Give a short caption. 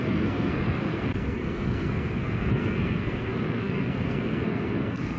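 Outdoor ambience: steady wind noise and distant traffic, its tone changing abruptly several times.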